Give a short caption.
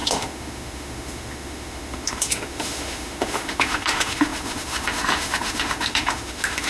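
Wire whisk beating eggs and milk in a plastic measuring jug.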